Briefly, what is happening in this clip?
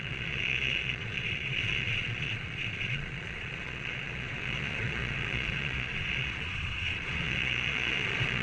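Skis running fast over groomed, packed snow with wind rushing over the helmet camera's microphone, a steady loud rush.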